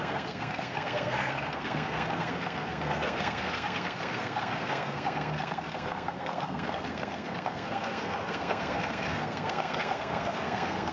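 Continuous outdoor street noise: a steady rushing hiss with a faint low hum that comes and goes a few times.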